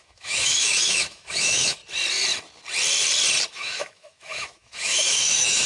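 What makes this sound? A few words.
RC car motor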